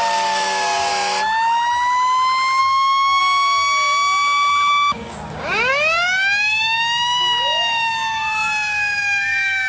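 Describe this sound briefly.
Fire engine sirens.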